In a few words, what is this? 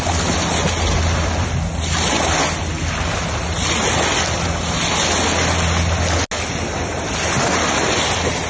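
ocean waves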